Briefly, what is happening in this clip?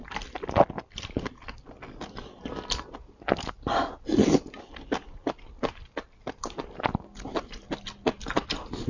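Close-miked mukbang eating sounds: a person chewing and biting saucy, spicy food, with wet mouth clicks and smacks in quick succession. Several louder slurps come as pieces are sucked in from the chopsticks.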